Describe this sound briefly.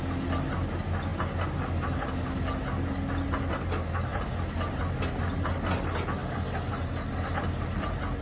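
Radio-controlled CAT toy bulldozer running steadily as it crawls over dirt, a continuous low hum with a dense mechanical rattle over it.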